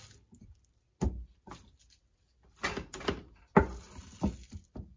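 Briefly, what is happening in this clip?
A wooden spoon scraping and knocking against a stainless steel pot while scooping out a thick ground-beef mixture: a string of separate clunks and scrapes.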